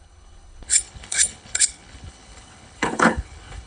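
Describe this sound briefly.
Knocks and thuds of a large beluga sturgeon being set down and handled on a wooden tabletop.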